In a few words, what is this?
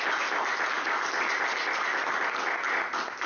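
applause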